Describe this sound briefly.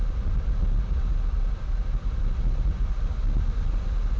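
Loud, continuous low rumble with hiss above it, its level fluttering rapidly and never pausing.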